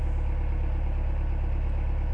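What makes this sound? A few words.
boat engine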